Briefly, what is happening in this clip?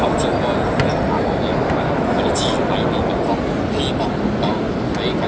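Indistinct voices over a steady low rumble of hall ambience.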